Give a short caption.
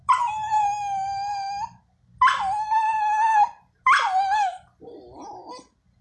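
A dog giving three high, drawn-out whining howls.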